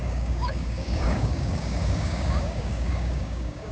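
Surf breaking on the beach with wind buffeting the microphone, a low steady rumble underneath; a wave swells up about a second in.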